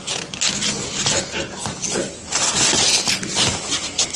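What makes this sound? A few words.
paper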